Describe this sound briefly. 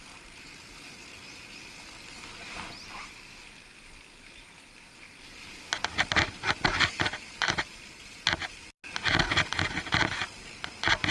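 Bicycle ride heard muffled through an action camera's waterproof housing: steady road noise with bursts of irregular rattling clicks as the bike and handlebar-mounted camera jolt over the pavement.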